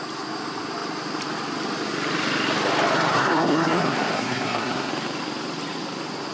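A vehicle passing by, its noise swelling to a peak about three and a half seconds in and then fading.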